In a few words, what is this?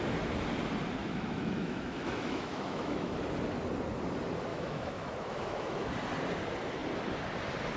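ocean waves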